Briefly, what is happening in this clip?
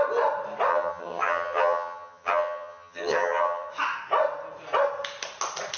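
Border collie barking on the 'say woof' cue.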